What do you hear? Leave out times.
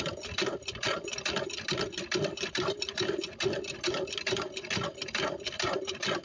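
Small single-cylinder diesel engine driving an irrigation water pump, being hand-cranked to start it, turning over in a fast, even rhythm.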